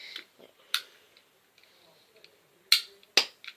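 Sharp plastic clicks and snaps from a toy spud gun being worked and fired: one click about a second in, then the two loudest snaps near the three-second mark less than half a second apart, followed by a few small rattling clicks.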